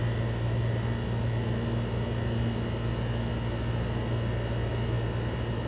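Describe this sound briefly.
Steady mechanical hum: a strong low drone with fainter, steady high-pitched tones above it, not changing in pitch or level.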